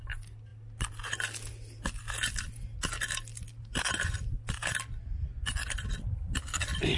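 A metal digging tool striking stony ground and quartz rock in irregular blows about once a second, each a sharp clink, with scraping between them.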